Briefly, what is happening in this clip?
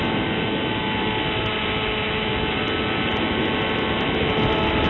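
Electric motor and propeller of a foam RC plane running steadily in flight, a constant whine with wind rush, heard from a camera mounted on the airframe.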